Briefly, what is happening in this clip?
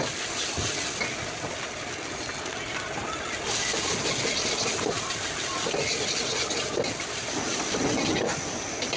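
Fried rice frying in a hot wok: steady sizzling that swells and fades in stretches, with sharp clanks and scrapes of a steel ladle against the wok now and then.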